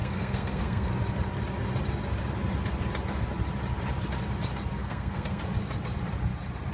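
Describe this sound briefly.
Miniature ride train under way, its engine running with a steady low hum and scattered light clicks.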